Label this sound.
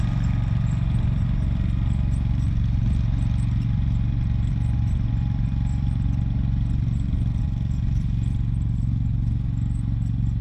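garden tractor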